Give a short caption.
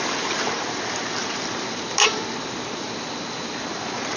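Stern paddlewheel of a scratch-built model towboat, driven by a 7.2-volt cordless-drill motor, churning the water with a steady trickling splash.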